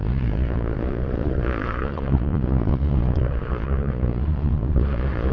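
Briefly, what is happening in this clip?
Wind buffeting the microphone of a board-level POV camera, over the rush and splash of water around a surfboard riding through broken surf, with irregular surges of spray.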